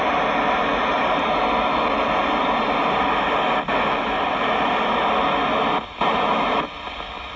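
Steady hiss of receiver noise from the speaker of an Icom IC-3200A dual-band FM transceiver as its tuning knob steps through frequencies around 442 MHz. The hiss dips briefly about halfway through, cuts out for a moment at about two-thirds, and goes on quieter near the end.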